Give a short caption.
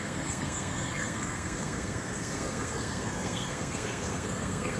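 Forest ambience: a steady low rumble under a constant high insect drone.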